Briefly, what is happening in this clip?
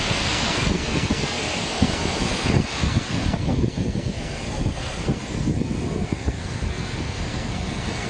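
Surf washing onto a sandy beach, with wind buffeting the microphone throughout.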